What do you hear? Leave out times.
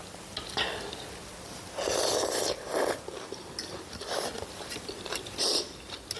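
Close-up eating sounds: noodle soup slurped and chewed, with a fork and spoon clinking against the bowl.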